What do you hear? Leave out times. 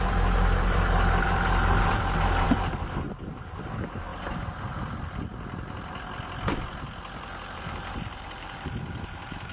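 Ford F-550's diesel engine running at idle, heard from inside the cab.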